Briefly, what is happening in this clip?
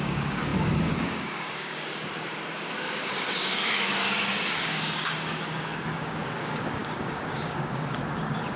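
Engine and road noise of a Ford Mustang convertible driven with the top down.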